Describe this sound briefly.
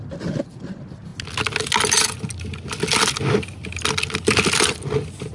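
A hand gouge cutting into a pine board, each stroke a short scraping tear as a shaving lifts, repeated irregularly.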